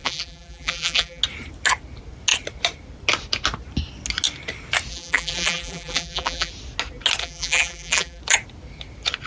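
Light plastic clicking as a toy spoon is worked against a Baby Alive doll's mouth during pretend feeding: short, irregular clicks, a few a second.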